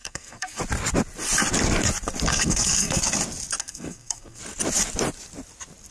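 American black bear nosing and rubbing against a trail camera: irregular scraping, rubbing and knocking on the camera body, loudest between about one and three seconds in, then dying down.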